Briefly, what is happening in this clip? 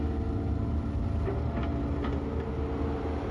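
Kobelco SK120-1 hydraulic excavator's diesel engine running steadily at work, its note shifting a little in pitch now and then.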